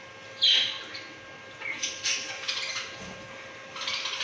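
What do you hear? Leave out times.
A flock of budgerigars chirping and chattering in irregular bursts.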